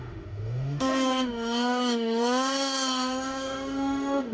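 Snow machine engine revving hard: its pitch climbs about half a second in and is held high with a slow waver as it churns through deep powder, then drops off briefly near the end.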